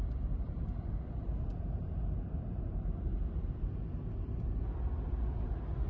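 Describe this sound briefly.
Car driving, heard from inside the cabin.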